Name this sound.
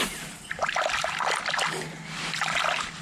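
water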